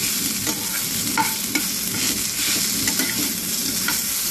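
Metal spatula stirring and scraping a potato, green pea and onion filling frying in a nonstick pan, over a steady sizzle. A few sharp clinks of the spatula on the pan, the loudest about one and a half seconds in and again near the end.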